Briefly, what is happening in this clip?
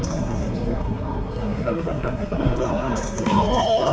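Futsal ball being kicked and bouncing on a sports-hall court, the hits echoing in the hall, over spectators' chatter.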